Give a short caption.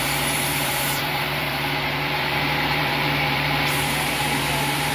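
Large vertical band sawmill running steadily as red oak slabs are sawn, with a constant low hum and a hiss.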